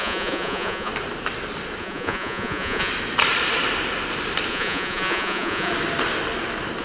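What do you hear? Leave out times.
Ice hockey play: skate blades scraping the ice over a steady rink noise, broken by sharp clacks of sticks and puck.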